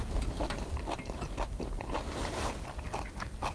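A man chewing a mouthful of spicy marinated pork close to the microphone, with irregular wet mouth smacks and clicks.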